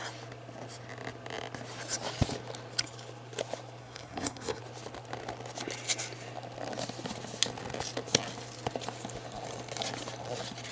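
Hands working at opening a cardboard miniatures booster pack, a box that is hard to open: scattered scrapes, scratches and short tearing sounds of the card packaging, over a steady low hum.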